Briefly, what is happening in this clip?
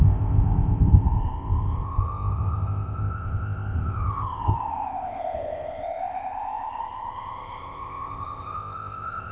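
Emergency vehicle siren on a slow wail.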